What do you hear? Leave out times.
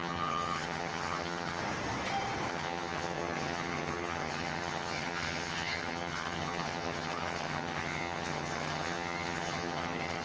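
Children's train ride rolling along its track with a steady rumble and rattle, mixed with voices in a busy play hall.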